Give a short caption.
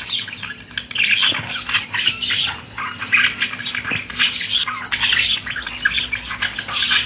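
Pet budgerigars chattering and warbling: a steady stream of rapid chirps and short squawks, with barely a pause.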